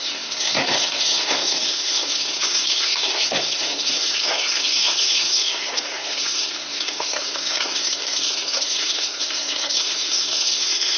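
Kitchen tap running steadily into a plastic bowl as pollock fillets are rinsed by hand, the water splashing over the fish, with a few light knocks against the bowl. The water shuts off near the end.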